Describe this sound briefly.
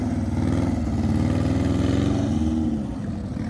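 Motorcycle trike engines running and revving as the trikes ride slowly past.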